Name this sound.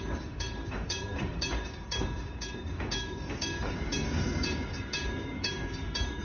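crossing bell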